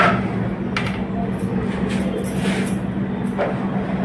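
Kitchen utensils knocking on a cutting board and tray: one loud sharp knock at the start, then a few faint taps, over a steady low hum.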